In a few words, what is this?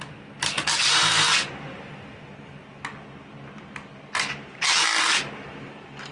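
power drill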